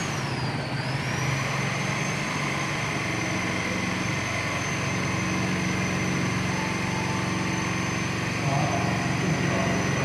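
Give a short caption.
Escalator running: a steady high-pitched squeal over a low machine hum.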